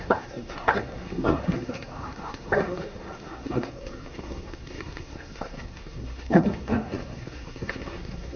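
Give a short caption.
Fired clay bricks clacking against one another in many sharp, irregular knocks as they are handled and carried, with people's voices calling out at times.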